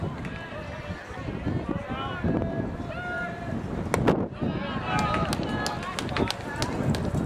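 Players and spectators calling out at a baseball game. About four seconds in a pitch smacks into the catcher's mitt, followed by scattered sharp claps.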